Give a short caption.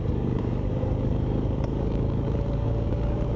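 Motorcycle engine running while riding along a road, its pitch rising and falling slowly with speed, over a steady low road rumble.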